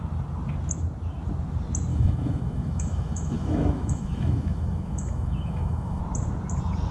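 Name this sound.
bird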